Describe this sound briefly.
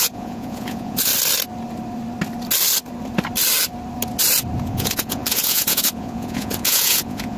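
Arc welding.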